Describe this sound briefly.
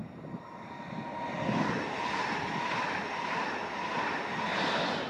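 A double-deck IC2 intercity train passing close at speed: a rushing noise of wheels on rails and air.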